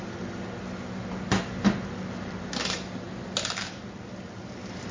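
Cast-iron skillet set down on a steel counter: two sharp knocks about one and a half seconds in, followed a second later by two short rustling noises. A steady low hum runs underneath.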